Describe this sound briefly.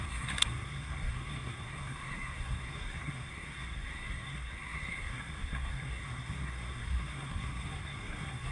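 Wind buffeting a GoPro camera in its housing on a moving Honda CBR250R, with the bike's 249 cc single-cylinder engine running underneath at a steady pace.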